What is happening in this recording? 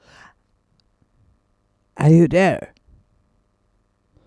Soundscapes > Other
Whre you are- VOICE
For free. Thank you so much!
human, english, question, talk, heart, female, voice, vocal, woman, girl, speak